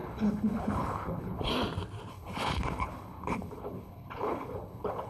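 Rustling and knocking of things being handled and moved, with one louder clunk about three seconds in.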